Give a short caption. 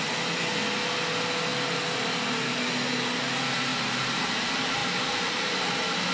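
Robot vacuum cleaner running: a steady whirr of its suction fan and brushes, with a faint whine that comes and goes.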